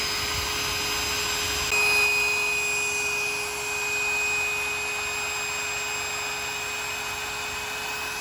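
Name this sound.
air pump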